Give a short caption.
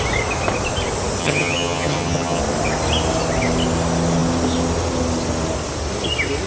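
Outdoor ambience of small birds chirping, short falling chirps scattered throughout, over a low steady rumble.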